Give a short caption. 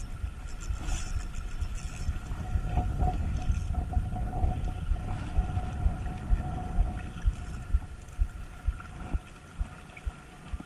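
Wind rumbling on the microphone of a body-worn camera while an ultralight spinning reel is worked against a hooked fish.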